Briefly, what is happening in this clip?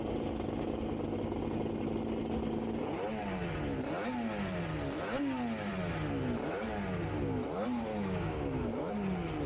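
Four-cylinder two-stroke Grand Prix racing motorcycle engine being warmed up: it is held at steady revs for most of the time.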